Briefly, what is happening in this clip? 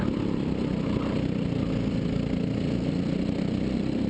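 Briggs & Stratton LO206 single-cylinder four-stroke kart engine running flat out at race pace, heard onboard, its revs rising and falling through the corners, with another kart close ahead.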